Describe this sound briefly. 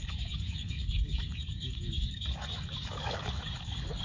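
Bare hands digging and scraping in wet mud and shallow water, with small wet squelches and splashes. Wind rumbles on the microphone, and there is a steady high-pitched buzz.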